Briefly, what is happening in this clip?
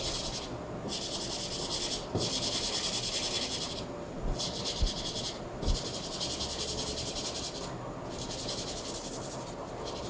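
Felt tip of a highlighter marker scratching across paper in back-and-forth colouring strokes.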